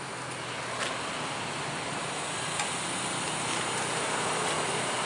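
Mercedes-Benz coach bus idling while parked, a steady hiss of engine and running machinery that grows slowly louder, with a few faint clicks.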